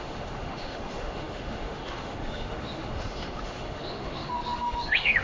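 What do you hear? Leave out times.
Steady rushing water of a waterfall.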